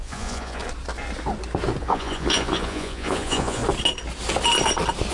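Gear being handled in and around a backpack: fabric rustling with a run of small knocks and light metallic clinks.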